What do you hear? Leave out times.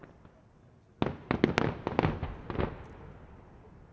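Aerial firework shells bursting in the sky.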